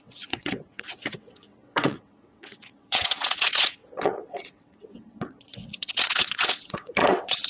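A few light clicks and rustles of trading cards being handled. Then the foil wrapper of an Upper Deck SP Game Used hockey card pack is crinkled and torn open, in loud rustling bursts about three seconds in and again through the last three seconds.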